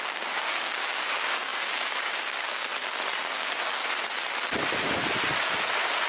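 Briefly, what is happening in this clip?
Heavy downpour falling on tent and tarp fabric: a steady, dense hiss of rain.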